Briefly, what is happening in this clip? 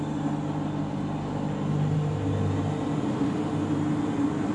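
Candy washing machine running with a steady low hum while water still sits in the drum.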